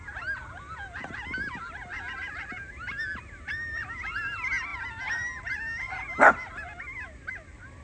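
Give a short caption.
A pack of coyotes yipping and howling together: many wavering, gliding high calls overlapping one another. A few sharp knocks cut through.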